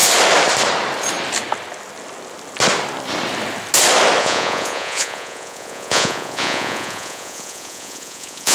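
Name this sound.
gunshot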